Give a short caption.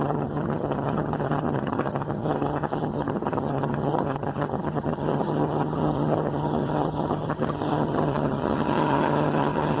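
Mercury 200 EFI 2.5-litre V6 two-stroke outboard running steadily while the bass boat is under way, its fuel system cleaned and its fuel pump wired to bypass the ECU. Water rushing past the hull and wind on the microphone mix in.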